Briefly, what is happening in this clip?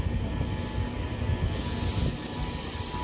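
ITX-Saemaeul electric multiple unit pulling out alongside the platform.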